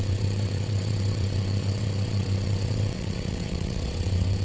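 Fire truck engine running steadily, a low drone that drops slightly in pitch about three seconds in.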